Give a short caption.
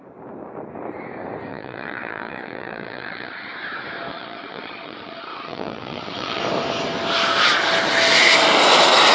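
Two Eurofighter Typhoon jets on landing approach passing low overhead one after the other, their twin turbofans building to a loud peak as each goes over.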